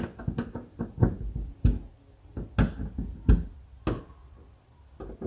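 Irregular light taps and clicks of a hand tool and hands working on a plastic cat door frame set in a garage door, loudest in the middle and sparser toward the end.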